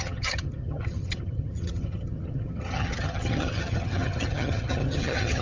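Paper burger wrapper rustling and crinkling as it is opened, starting about two and a half seconds in, after a couple of light knocks about half a second in, over a steady low hum.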